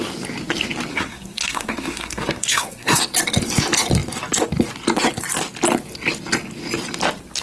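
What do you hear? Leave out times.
Close-miked chewing of a big piece of seared beef steak: a steady run of wet mouth noises and sharp clicks from lips and teeth, with bites into the meat.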